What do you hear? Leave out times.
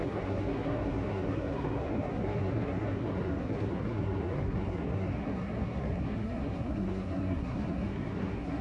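Yanmar AW70V rice combine harvester running at work, heard up close: its diesel engine and threshing machinery make a loud, steady drone with a low hum under it.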